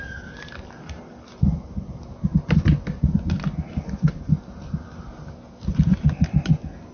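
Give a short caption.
Handling noise from fitting a condenser microphone into its plastic shock mount: scattered sharp plastic clicks, and two runs of rapid low knocks and rattles.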